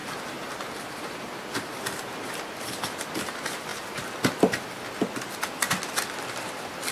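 Light, scattered taps and clicks of a paintbrush and small craft pieces being handled on a tabletop as Mod Podge is dabbed on, with a couple of louder knocks about four and a half seconds in.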